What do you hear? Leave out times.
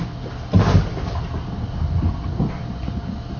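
Kittens running and playing on the floor: irregular thuds, bumps and clicks, over a steady electrical hum.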